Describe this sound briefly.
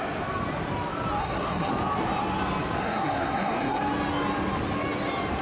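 Voices of lacrosse players and onlookers calling out during live play, over a steady low hum that drops out and returns.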